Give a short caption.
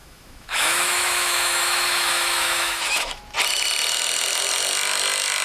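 DeWalt cordless drill boring into a wooden post through a steel bracket.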